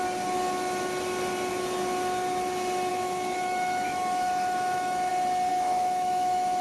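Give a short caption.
Maka PE70 CNC router running, its spindle giving a steady high whine over a constant rushing noise.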